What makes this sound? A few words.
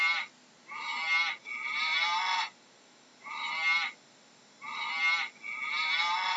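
animal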